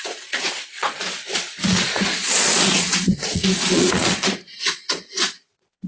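Soft knocks and rustling as a barefoot person moves about on a yoga mat. In the middle comes a couple of seconds of breathy, rustling sound with a low voiced hum in it, like a loud out-breath.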